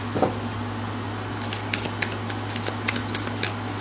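A deck of tarot cards being shuffled by hand: a run of light, crisp card-on-card flicks, sparse at first and quicker from about halfway through.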